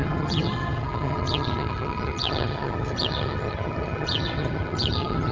Reuterstrasse: Balcony Recordings of Public Actions - Midday Busker
I heard a busker on the street, five floors down from my balcony, playing the accordion.
Only when he changed to the other side of the street, I could also see him.
He would usually play for people sitting in front of cafés and restaurants. The same tune every day, as soon as it gets warm. But now... in the empty street of Corona pandemic times, he wandered around, until someone in the house on the opposite side, from his balcony, threw some money inside a bag down to the street for him to take. Then he continued his walk.
Recorded on Sony PCM D100
Deutschland